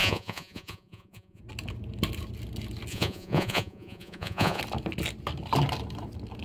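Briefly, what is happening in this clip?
Duct tape being pulled off the roll and wrapped around a computer motherboard: irregular tearing and crackling.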